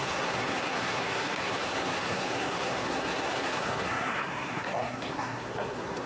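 Steady outdoor road traffic noise, a wash of passing cars, with a couple of faint clicks near the end.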